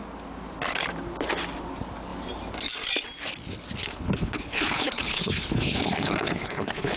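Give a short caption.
Loose brass clock parts (gears, plates and a bell dome from a dismantled Hermle mantle clock movement) clinking and rattling against each other as they are handled.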